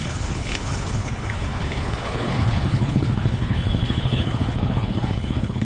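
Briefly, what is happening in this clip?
Wind rushing over the microphone of a moving bicycle, with a motorcycle engine passing close by.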